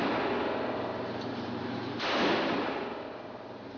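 A handgun shot about two seconds in, with a trailing echo from the indoor range; the end of the previous shot rings out at the very start.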